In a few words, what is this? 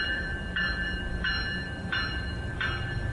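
train bell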